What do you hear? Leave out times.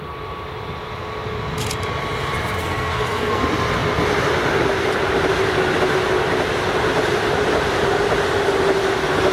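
SBB Giruno RABe 501 high-speed electric multiple unit running past.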